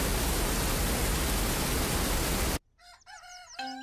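Steady hiss of heavy rain, cutting off suddenly a little under three seconds in. Short bird chirps follow, then the first few notes of a light tune.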